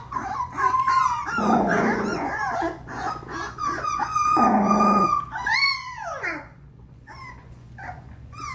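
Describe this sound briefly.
Four-week-old Australian Labradoodle puppies vocalizing at play.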